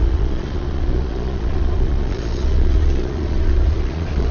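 Class 158 diesel multiple unit's underfloor diesel engine idling with a steady low rumble while the train stands at the platform, doors open. A brief faint hiss comes a little over halfway through.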